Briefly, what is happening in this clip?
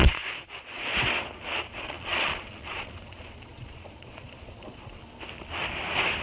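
Handling noise on the recording device's microphone.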